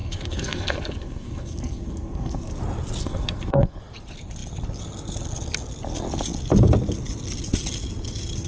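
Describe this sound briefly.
A baitcasting reel is wound in and a sand bass is handled aboard a plastic fishing kayak, with rattling and scattered knocks against the hull.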